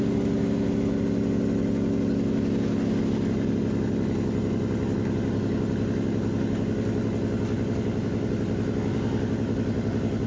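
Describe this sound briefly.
Caterpillar 3406E inline-six turbo diesel pulling a Peterbilt 379, heard from inside the cab.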